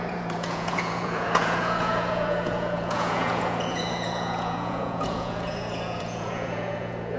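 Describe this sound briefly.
Badminton play in a large echoing hall: sharp racket hits on the shuttlecock among players' voices and calls, over a steady low hum.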